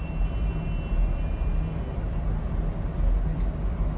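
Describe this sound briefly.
A car heard from inside its cabin while driving: a steady low engine and road rumble.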